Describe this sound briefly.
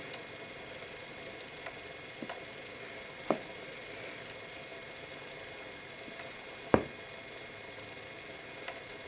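Longboard wheel spinning freely on Bones Reds bearings, freshly cleaned with paint thinner: a steady whir, with a few sharp clicks scattered through it.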